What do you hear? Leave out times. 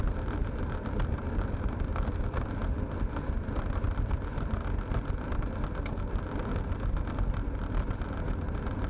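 Steady rolling noise of a Milan SL velomobile riding along an asphalt road: tyre rumble and wind noise, heaviest in the low end, picked up by a dashcam mounted on the velomobile's shell.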